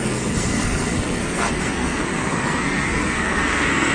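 Steady outdoor rushing noise that swells near the end, with one faint click partway through.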